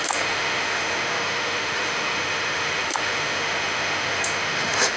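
Computer mouse clicking: three sharp single clicks, the first shortly after the start, the next about three seconds in and the last near the end, with a fainter tick just before the last. A steady low hiss runs underneath.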